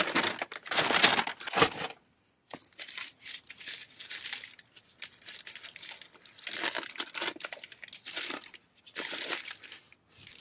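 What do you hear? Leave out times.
Paper food bag and sandwich wrapper rustling and crinkling in irregular bursts with short pauses, as food is pulled out of the bag and unwrapped.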